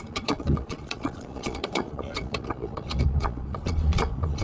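A hydraulic bottle jack is being pumped by hand under a rail car axle as the steel wheel rises off the rail, giving a quick, irregular run of sharp metallic clicks. A low rumble builds in the second half.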